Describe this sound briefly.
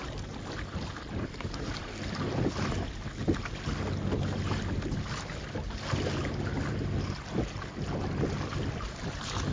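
Wind buffeting the microphone in uneven gusts, with water splashing against the hull of a Hobie sailing kayak on choppy water.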